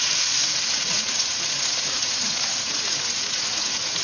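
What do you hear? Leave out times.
Chopped onions, curry leaves, mustard, cumin and fennel seeds sizzling steadily as they fry in a nonstick wok, stirred now and then.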